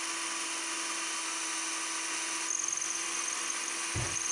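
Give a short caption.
Gaocheng cordless drill running continuously as its bit bores into a plastered brick wall.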